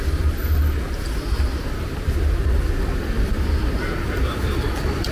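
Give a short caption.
Outdoor street ambience.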